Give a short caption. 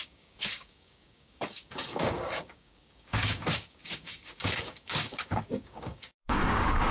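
Clicks and rustling of a deflated air mattress being handled.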